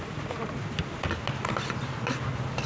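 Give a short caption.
Large knife chopping garlic on a wooden cutting board.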